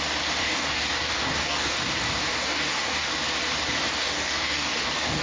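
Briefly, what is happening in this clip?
Steady low hiss with a faint electrical hum, the background tone of the dive's audio feed.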